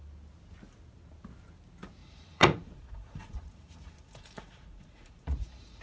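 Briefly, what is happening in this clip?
Tools and objects being handled and set down on a wooden workbench.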